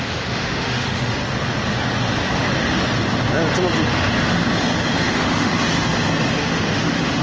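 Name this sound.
engine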